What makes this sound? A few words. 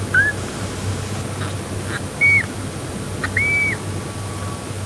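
kitten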